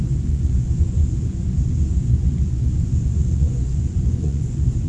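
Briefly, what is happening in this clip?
Steady low rumble of room tone with no distinct events.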